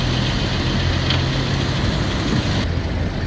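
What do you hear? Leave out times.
Queued cars idling, a steady low engine hum under street traffic noise.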